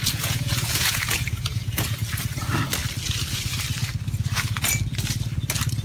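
Several sharp snaps and cracks of woody shrub stems being cut and broken off with a knife, over a steady low hum.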